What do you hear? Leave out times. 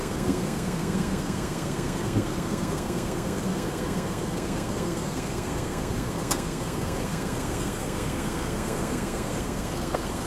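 Steady low rumble and hiss of background road noise, with a few faint clicks.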